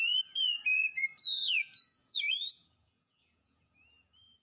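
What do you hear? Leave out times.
Oriental magpie-robin (kacer) singing.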